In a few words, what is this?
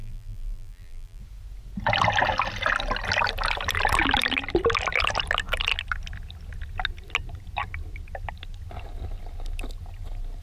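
water splash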